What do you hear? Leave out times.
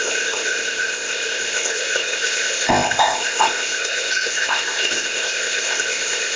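Steady hiss with a faint hum, broken by a few light knocks.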